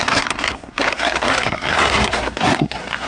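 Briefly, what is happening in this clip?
Thick 6-mil polyethylene vapour barrier sheeting crinkling and rustling irregularly as it is pulled tight and smoothed by hand over a boat hull.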